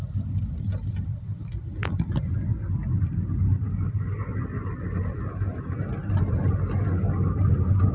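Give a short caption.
Car cabin noise while driving: a steady low rumble of engine and road, heard from inside the car.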